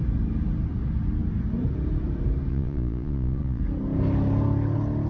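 Exhaust of a 2015 Dodge Charger SRT 392's 6.4-litre HEMI V8 with its mid mufflers deleted, heard from inside the cabin with the back windows cracked, under load at freeway speed. The note shifts about one and a half seconds in and gets louder and fuller about four seconds in.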